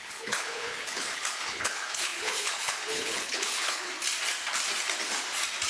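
Nerf blaster fight: an irregular run of sharp clicks and knocks from toy foam-dart blasters firing and darts striking furniture and the tile floor, with brief voices in between.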